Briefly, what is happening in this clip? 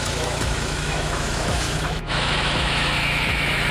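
An engine running steadily at a constant speed.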